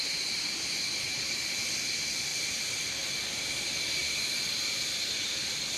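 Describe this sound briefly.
B-1B Lancer bombers' General Electric F101 turbofan engines running steadily on the ramp.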